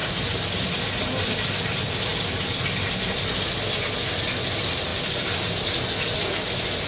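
Steady, even rushing noise at a constant level, with no clear events in it.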